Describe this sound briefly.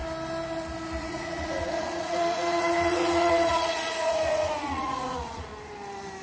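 Electric motor of a fibreglass RC yacht running on a 4S LiPo, whining at speed over the hiss of the hull and spray on the water.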